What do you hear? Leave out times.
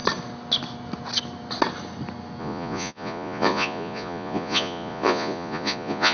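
Tennis ball struck by rackets in a volley exchange.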